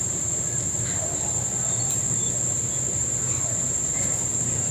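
Crickets trilling: one faint, steady, high-pitched trill that runs on without a break.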